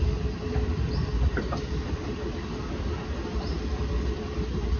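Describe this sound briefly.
Train rolling slowly along the track, heard from on board: a steady low rumble of wheels on rail with a constant hum and scattered clicks and clanks.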